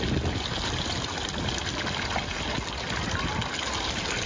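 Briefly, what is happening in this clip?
Water gushing steadily out of a solar water heater tank as it is flushed. The water is now running clear, a sign that the alum-laden sediment has been rinsed out.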